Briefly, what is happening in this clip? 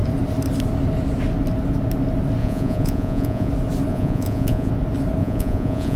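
Steady low machine hum with a faint whine in it, under scattered light metallic clicks as a socket is turned by hand to back out a small screw from a fuel injection pump.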